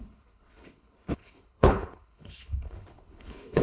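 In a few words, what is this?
thump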